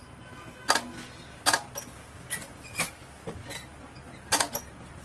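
Sharp plastic-and-metal clicks and clacks from a 1/14-scale RC dump truck's tipper body as the bed is lowered, a handful of them irregularly spaced over a faint low hum.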